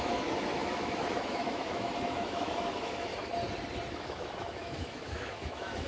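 The Mahabodhi Express arriving: an electric locomotive and its coaches rolling past along the platform, wheels rumbling on the rails. A steady whine fades out about halfway through, and a few low thumps come near the end.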